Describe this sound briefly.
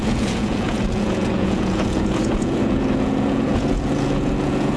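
BMW 525i E34's 2.5-litre 24-valve straight-six (M50B25TU) heard from inside the cabin under way, over tyre and road noise.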